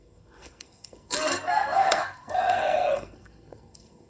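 A rooster crowing once, in two drawn-out parts, starting about a second in and lasting about two seconds.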